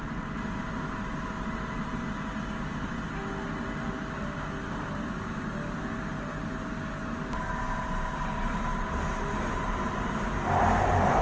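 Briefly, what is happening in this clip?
Metro train car interior: a steady hum with thin steady tones.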